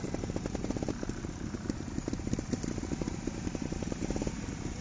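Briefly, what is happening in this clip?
Trials motorcycle engines running and revving unevenly on a dirt trail, continuous throughout.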